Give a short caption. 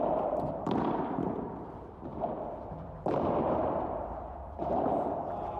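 Padel rally.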